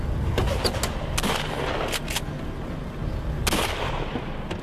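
A series of sharp shotgun shots at irregular intervals, the loudest about three and a half seconds in, with a steady low rumble underneath.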